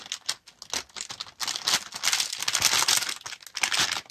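Clear plastic cracker wrapper crinkling and rustling in a hand, in irregular bursts that grow louder after about a second and a half.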